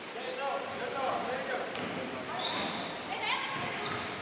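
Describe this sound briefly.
Dodgeball game on a wooden sports-hall court: players shouting and calling out over one another, with balls bouncing and thudding on the floor now and then, all echoing in the large hall.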